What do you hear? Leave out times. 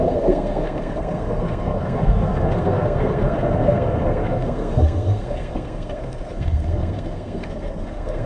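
Underwater ambience.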